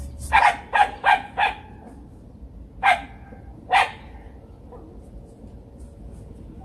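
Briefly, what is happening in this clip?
A dog barking repeatedly in quick runs of several barks.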